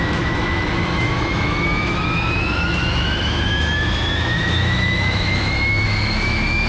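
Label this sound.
car engine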